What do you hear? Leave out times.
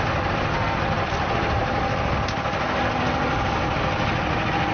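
Motor-driven sugarcane juice press running steadily, its steel rollers crushing cane, with a constant mechanical hum.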